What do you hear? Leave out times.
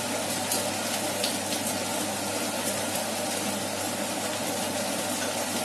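Tomato soup boiling in a saucepan on a gas burner, a steady hiss.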